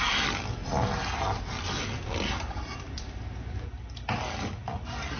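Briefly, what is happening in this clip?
A spoon scraping the last coconut milk out of a can, with a few light knocks and clinks.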